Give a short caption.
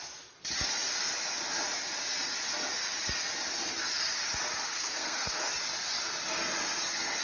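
Hypertherm Powermax 65 plasma torch cutting steel plate on a CNC table.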